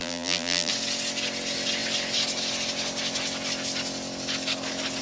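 A motor running steadily, with a rough hiss over it.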